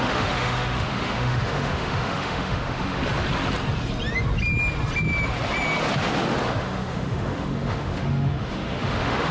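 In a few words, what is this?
ocean waves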